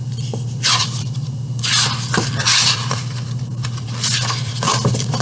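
Paperback picture book being handled and opened: several short rustles and scrapes of the paper cover and pages.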